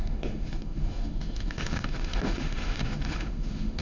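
Glitter-coated reformed gym chalk being crunched and crumbled into powder between the fingers: a run of irregular dry crackles, with a few louder snaps about half a second in, halfway through and near the end.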